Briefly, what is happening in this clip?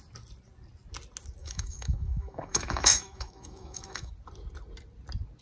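A person chewing a mouthful of boiled half-developed egg close to the microphone.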